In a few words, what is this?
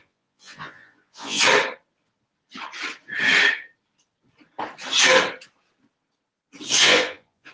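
breathing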